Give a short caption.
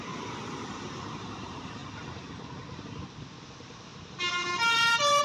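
Tour-bus telolet horn, a multi-tone air horn, playing a tune of stepped notes with quick falling runs, growing louder as the bus comes near.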